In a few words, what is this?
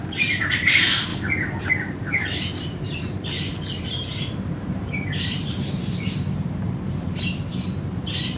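bird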